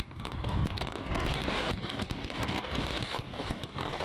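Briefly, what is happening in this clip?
Fireworks going off in quick succession: a dense, continuous run of bangs and crackling bursts, with brief lulls.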